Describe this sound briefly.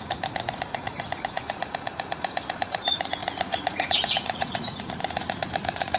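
White stork bill clattering: a rapid, steady, machine-like rattle of the mandibles snapping together, with short high chirps of small birds now and then.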